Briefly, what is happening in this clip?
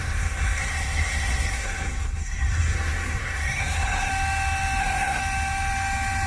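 Ridgid cordless drill spinning a small wire wheel brush against a brake caliper slider pin to scrub off rust. The motor whine rises, sags away briefly and spins back up to a steady speed.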